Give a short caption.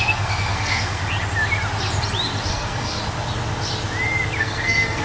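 Outdoor ambience of small songbirds chirping in short, repeated calls throughout, over a steady low hum.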